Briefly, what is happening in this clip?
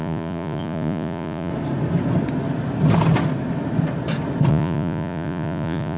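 Road and engine noise inside the cab of a 2003 Chevrolet Avalanche Z71 driving on rough pavement.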